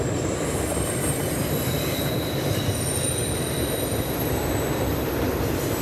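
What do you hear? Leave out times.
Double-stack intermodal freight train rolling steadily over a steel trestle bridge: a continuous rumble of wheels on rail.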